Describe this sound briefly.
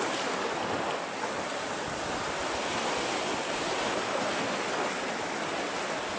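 Small sea waves washing in over sand and around rocks at the shoreline.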